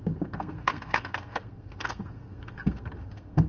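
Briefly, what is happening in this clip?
An airsoft EGLM grenade launcher being fitted back onto a SCAR rifle's rail: a run of irregular sharp clicks and clacks of hard parts knocking and latching together.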